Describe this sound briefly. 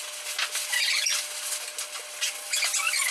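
Backpacks and gear being packed by hand: rustling fabric and frequent sharp clicks of buckles and straps, with high chirps and squeaks throughout.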